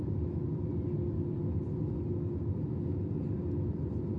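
Steady roar of engine and airflow noise inside the cabin of an Airbus A321-200 in flight, heard from a window seat over the wing, with a faint steady hum.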